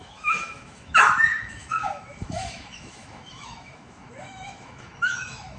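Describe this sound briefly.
American bully dogs playing rough, with a run of short, high whines and yips.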